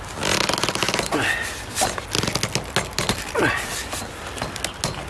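Black corrugated flexible pipe being twisted and forced onto a PVC fitting: a fast ratcheting rasp as the ribs drag over the fitting, then a shorter one, with scattered sharp clicks and knocks from handling the pipe and fittings.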